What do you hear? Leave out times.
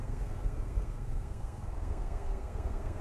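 Yamaha SR400's air-cooled single-cylinder four-stroke engine running as the motorcycle cruises along a winding road, easing off and picking up again a few times. A steady low rush of wind on the camera runs under it.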